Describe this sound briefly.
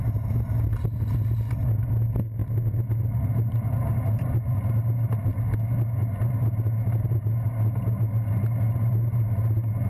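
A deep, steady rumble of wind buffeting and road vibration on a handlebar-mounted GoPro Hero 2 as a bicycle rides over wet pavement.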